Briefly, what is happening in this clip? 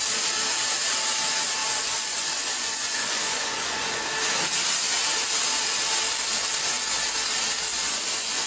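Automatic MIG/MAG welding arc of a CNC welding machine, running as a steady loud hiss with a few faint steady tones underneath.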